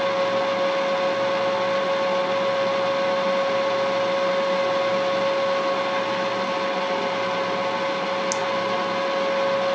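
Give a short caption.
Milling machine running with a steady whine as a coated end mill takes a cut on a workpiece held in the vise.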